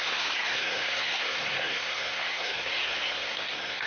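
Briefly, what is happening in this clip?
Battered cabbage pakoras deep-frying in hot oil, a continuous sizzle.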